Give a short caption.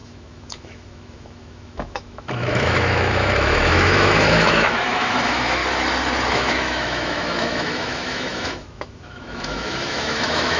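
Lionel PRR speeder model running on three-rail O-gauge track: its small electric motor and gears whirring with the wheels rolling on the rails.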